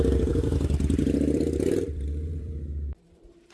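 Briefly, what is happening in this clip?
2002 Harley-Davidson V-Rod's liquid-cooled Revolution V-twin running and growing steadily louder as the motorcycle comes in from a test ride.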